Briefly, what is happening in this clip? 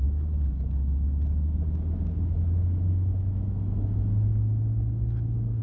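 Engine and road noise heard from inside a moving vehicle's cabin.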